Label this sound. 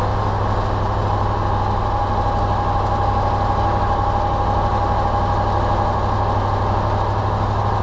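truck engine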